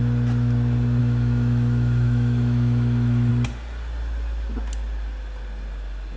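Tecomec FL-136 chain grinder's electric motor running free with a steady hum, switched off with a click a little over three seconds in; the grinding wheel then coasts down with a fading low rumble that stops near the end.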